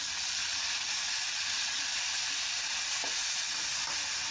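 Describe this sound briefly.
Food sizzling in hot oil in a metal wok over a wood fire, stirred with a metal spatula that clicks and scrapes against the pan.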